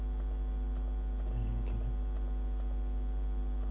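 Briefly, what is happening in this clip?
Steady electrical mains hum with a stack of buzzing overtones, picked up by the recording.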